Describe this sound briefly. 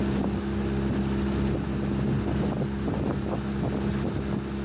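Small boat motor pushing a canoe across calm water, running at a steady pitch, with wind buffeting the microphone.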